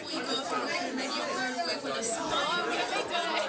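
A room full of teenagers chattering, many voices talking over each other, stopping suddenly at the end.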